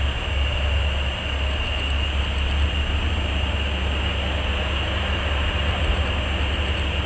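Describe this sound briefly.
Heavy diesel engines of a Caterpillar 385 hydraulic excavator and the Caterpillar dump truck it is loading, running steadily with a deep, even rumble as the excavator digs and loads.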